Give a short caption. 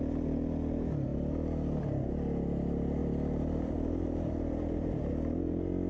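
Beta 390 RR-S single-cylinder four-stroke enduro engine under way, its revs rising and falling again and again as the throttle opens and closes.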